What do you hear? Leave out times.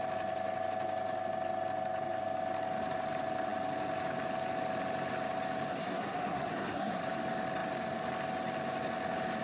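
Milling machine running.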